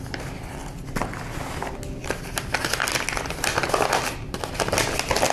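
Paper envelope crinkling and rustling as it is handled and pulled open by hand, in a run of short, irregular crackles.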